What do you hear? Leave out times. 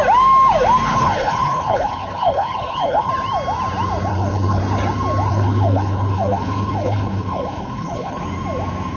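A fire engine's diesel engine rumbles loudly as the truck pulls out.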